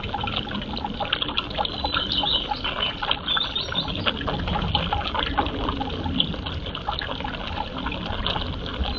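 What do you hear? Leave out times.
Water trickling steadily, with a dense patter of small drips and splashes.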